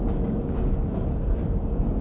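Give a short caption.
R142 subway train running on elevated track: a steady rumble with irregular clicks of wheels over rail joints.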